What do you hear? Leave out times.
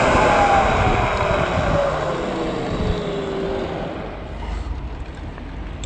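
Dual Pro (Dragon Lightning V2) dual-motor electric scooter at speed.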